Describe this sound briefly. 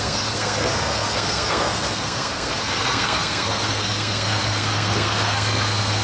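Sawmill machinery running inside the mill building: a steady low hum under a wash of noise, with scattered knocks and clatter from lumber moving along the chain conveyors.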